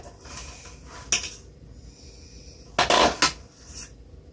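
Dishes and cutlery clattering on a kitchen counter: a few light clinks, then a louder clatter about three seconds in.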